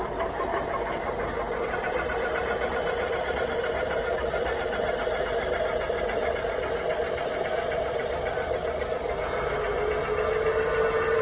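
Scale model steam tug under way, giving off a steady drone with several held pitches that grows louder about nine seconds in.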